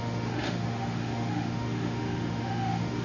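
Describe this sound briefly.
New Holland E26 mini excavator's diesel engine running steadily under hydraulic load as the boom, arm and bucket are worked, with a hydraulic whine that comes and goes. Several sharp metal clunks come from the digging linkage.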